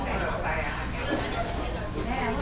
南寮市場, Hsinchu City - small traditional market
small traditional market, vendors peddling, housewives bargaining, and girls gossiping